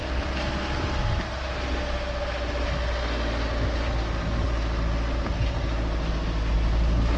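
Dacia Duster driving slowly over bumpy grass pasture: its engine running at low speed under a heavy low rumble from the car and tyres on the rough ground, getting louder near the end.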